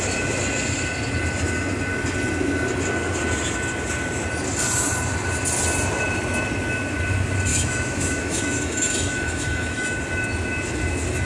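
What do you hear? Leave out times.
Freight train cars rolling past: a steady rumble of steel wheels on the rails, with irregular clicks and clanks and a faint steady high-pitched ringing over it.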